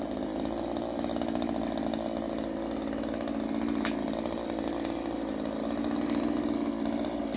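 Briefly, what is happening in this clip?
Two-stroke chainsaw running up in a spruce as a climbing arborist cuts off its branches, the engine pitch wavering slightly up and down as it cuts. A few short sharp clicks come through over it.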